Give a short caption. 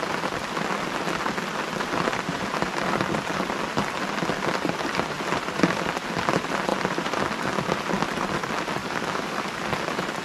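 Steady rain, a dense even patter of many drops at a constant level.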